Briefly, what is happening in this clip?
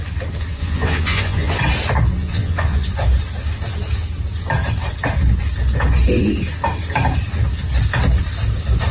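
Wooden spatula scraping and tapping in a stainless steel frying pan in short, irregular strokes, working loose an omelette whose base is sticking to the pan. A low steady hum runs underneath.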